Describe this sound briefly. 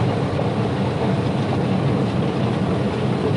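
Singapore MRT Circle Line train running between stations, heard from inside the carriage: a steady rumble of wheels on rail with a low motor hum.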